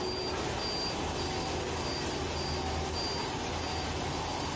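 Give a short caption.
Telescopic boom lift's motion alarm beeping, a steady series of short high beeps that signals the boom is moving, over the steady low hum of the machine's engine.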